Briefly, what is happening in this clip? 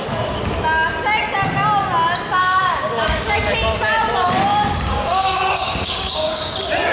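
Basketball game sounds in a large, echoing sports hall: the ball being bounced and dribbled on the wooden court, with players' voices calling out over it.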